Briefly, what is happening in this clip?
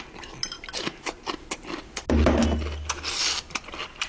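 Close-miked eating: scattered clicks of a utensil against a ceramic bowl and chewing mouth noises.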